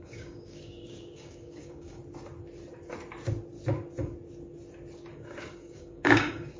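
Spatula stirring chopped fruit and nuts in a glass dish: faint scrapes and clicks, a few soft thuds around the middle, and two sharper knocks near the end as it strikes the dish.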